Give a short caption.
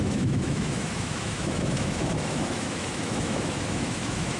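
Thunderstorm: steady rain hissing throughout.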